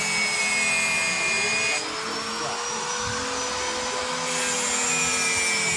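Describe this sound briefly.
Electric angle grinder running.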